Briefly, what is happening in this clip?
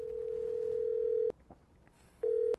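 Telephone call tones heard from a mobile phone.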